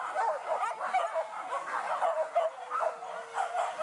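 Several hunting dogs barking and yelping together, many short high yips overlapping without a break.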